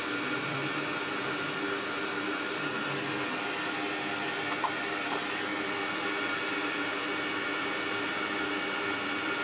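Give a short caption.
Hot-air rework station blowing steadily with a fan hum, heating a graphics card's power-stage MOSFETs to desolder them.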